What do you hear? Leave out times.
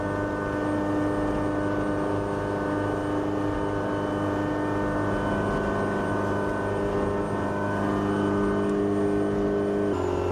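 Yamaha FC27 fishing boat's engine running under way.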